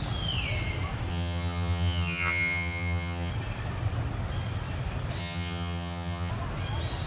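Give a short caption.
High-pitched animal calls.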